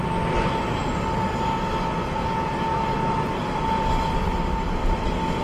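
Steady drone of a tower crane hoisting a 25-ton steel column section, a constant whine over a noisy rumble.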